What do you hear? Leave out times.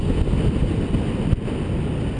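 Wind buffeting a handlebar-mounted camera's microphone as a road bike descends at speed: a steady low rumble, with a few faint knocks.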